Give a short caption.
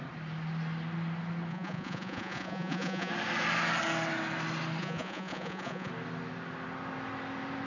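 Track-day cars' engines revving hard, the note climbing through the revs and dropping sharply at gear changes, as cars pass one after another. Tyres squeal as a car slides sideways.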